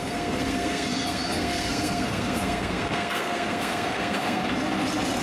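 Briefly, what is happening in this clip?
Freight wagons of a rail-carrying engineering train (flat cars loaded with long rails) rolling past at speed, their wheels clacking steadily over the rail joints.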